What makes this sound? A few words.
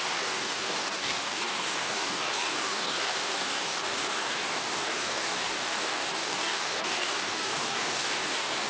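rain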